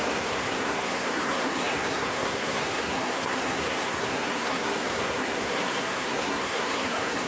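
Steady, even rushing noise with no breaks; a single faint click about three seconds in.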